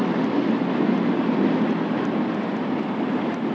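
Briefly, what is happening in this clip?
Motorcycle on the move: the engine running under a steady rush of road and wind noise.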